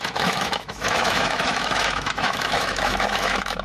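White paper takeout bag being crumpled and rustled close to the microphone: a dense, crackling rustle with a brief pause a little under a second in.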